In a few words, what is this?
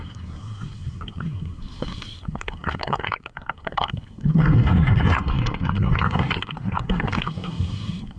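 scuba regulator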